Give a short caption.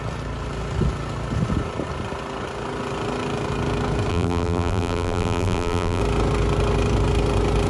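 A two-stage snowblower's small gasoline engine running steadily while the machine throws snow.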